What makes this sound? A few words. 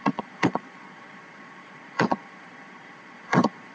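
computer mouse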